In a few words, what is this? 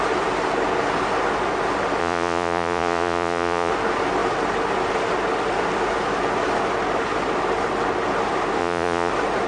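ambience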